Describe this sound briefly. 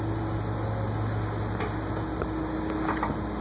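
Ceiling fan motor turning slowly on a solid-state variable speed control.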